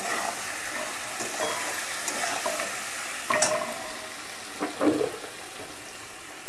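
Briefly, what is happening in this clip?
Potatoes, onions and tomatoes sizzling in oil in a metal kadai, stirred with a flat metal spatula. The sizzle runs steadily, with a few sharper scrapes and knocks of the spatula against the pan.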